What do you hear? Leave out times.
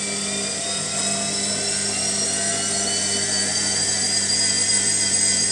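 Zanussi Lindo300 washing machine starting an intermediate spin.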